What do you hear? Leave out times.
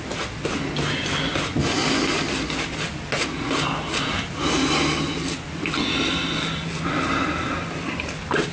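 Shaving brush swirling lather on a face.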